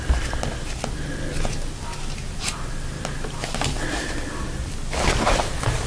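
Thin Bible pages rustling as they are leafed through, with scattered faint clicks. A louder swish of a page being turned comes about five seconds in.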